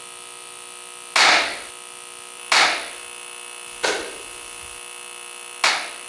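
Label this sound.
clapping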